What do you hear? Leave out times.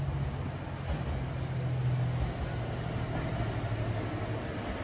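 Diesel engine of an Echigo TOKImeki ET122 series railcar running as the train draws into the platform.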